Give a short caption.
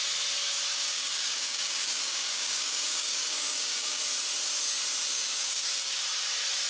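Electric motor of a workbench power tool running at a constant speed: a continuous hiss with a steady hum that does not change in pitch or level.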